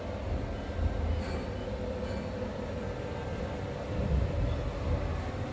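Steady industrial machinery noise: a constant drone with an uneven low rumble and a faint steady hum. A light click comes about one and a half seconds in and a sharper knock at the very end.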